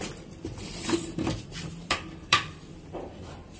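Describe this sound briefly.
Kitchen handling sounds at a glass mixing bowl of wet potato-and-egg mixture: soft irregular wet scraping and rustling.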